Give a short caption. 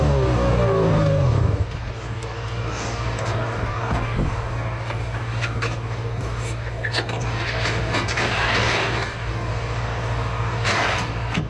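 Engines idle steadily.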